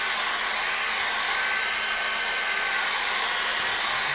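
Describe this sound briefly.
Handheld hair dryer running steadily, a rush of air with a steady whine, used to dry a thin, water-thinned layer of acrylic paint on a canvas.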